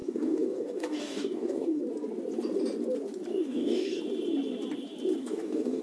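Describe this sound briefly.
A flock of domestic pigeons cooing together, many overlapping calls making one continuous chorus.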